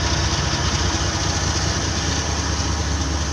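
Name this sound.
diesel locomotive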